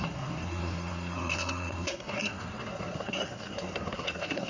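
An engine idling steadily, with a sharp metal knock about two seconds in and scattered light clicks as the rusty cast-iron gear head of a hand-cranked ice cream churn is handled and seated on its can.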